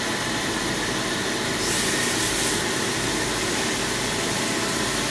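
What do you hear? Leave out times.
Haas CNC lathe machining a part: the spindle and chuck spin while the tool cuts under a coolant spray, giving a steady machine hum with a few short hisses.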